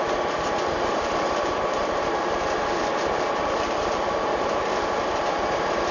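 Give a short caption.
DR class 219 diesel-hydraulic locomotive running steadily under way, heard from inside the driver's cab: a constant engine and transmission drone with a few steady whining tones over the rolling noise of the wheels on the rails.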